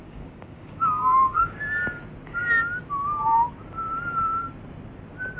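A person whistling a tune, starting about a second in: short phrases of clear single notes that step and slide in pitch.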